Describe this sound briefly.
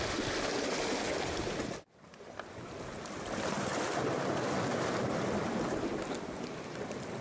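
Small waves washing against a rocky shore, with wind on the microphone.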